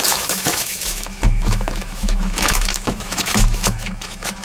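Light handling noises of trading card packs and cards: irregular crinkles of wrappers and short taps and clicks, over a faint steady electrical hum.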